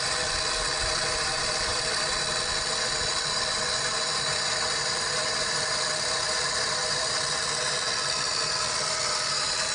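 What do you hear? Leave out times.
Steady machine hum with a high-pitched whine over it, unchanging throughout, like a small motor or powered equipment running.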